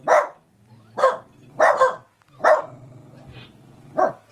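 A small dog barking up at a fly: about seven sharp, single barks at uneven intervals, two of them close together near the middle.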